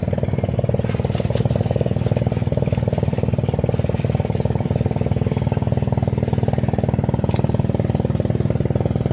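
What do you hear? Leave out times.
A small engine running steadily at one unchanging pitch, with scattered light clicks over it.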